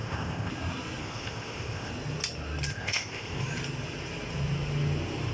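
Socket wrench on a long extension working the cylinder-head bolts of an AKT NKD motorcycle engine: two sharp metal clicks about two and a half and three seconds in, over a low, uneven rumble.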